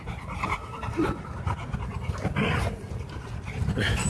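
Dog panting in short, uneven breaths.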